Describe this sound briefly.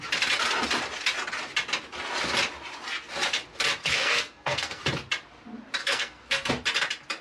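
Hand tools scraping and rasping against brick and mortar in irregular strokes.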